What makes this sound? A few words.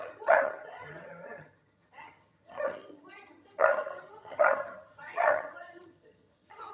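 dog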